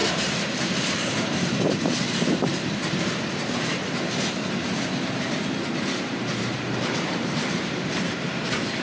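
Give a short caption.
Freight cars of a mixed manifest train rolling past, wheels clicking over rail joints with a steady rumble.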